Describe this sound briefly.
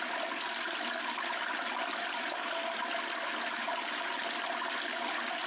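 Thin stream of water pouring steadily from a metal pipe spout and splashing into a shallow pool on stone paving, a constant, unbroken splashing rush.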